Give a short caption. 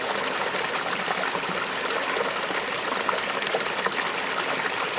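Shallow rocky stream running and splashing over stones in a steady rush.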